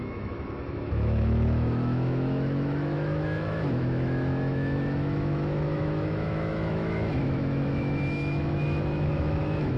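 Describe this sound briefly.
Mercedes-AMG GT4's twin-turbo V8 at full throttle, heard from inside the cockpit, pulling up through the gears. Its pitch climbs in each gear and falls back at every upshift.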